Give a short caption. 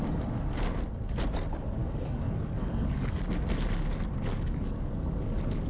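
Wind rushing over a handlebar-mounted GoPro Hero 11's microphone on a moving bicycle, with steady tyre and road noise and scattered short knocks from bumps in the road.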